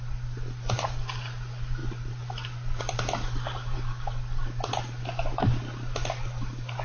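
Scattered clicks of a computer keyboard and mouse in use, a few at a time with pauses between, over a steady low electrical hum; one louder knock comes about three-quarters of the way through.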